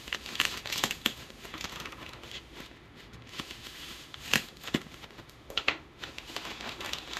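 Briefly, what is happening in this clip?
Bubble wrap crinkling and crackling as it is handled and cut open with scissors.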